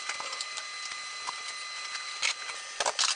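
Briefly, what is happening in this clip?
Plastic packaging crinkling and rustling as snack wrappers and cup-noodle seasoning packets are handled, with scattered sharp clicks and taps.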